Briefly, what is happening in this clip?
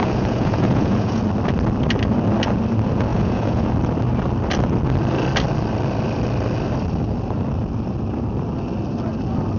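Race car engine idling steadily, heard from the cockpit.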